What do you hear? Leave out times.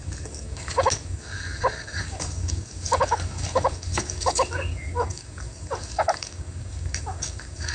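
Southern red-billed hornbills pecking seed off a wooden tree stump: faint irregular bill taps mixed with short, soft clucking notes.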